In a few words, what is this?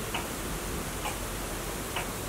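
clock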